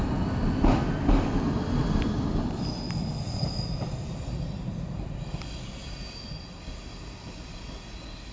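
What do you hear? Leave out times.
Freightliner Class 86 electric locomotives moving off through a station.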